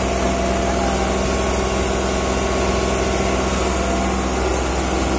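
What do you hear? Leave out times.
Farm tractor's diesel engine running steadily, its pitch and level holding even.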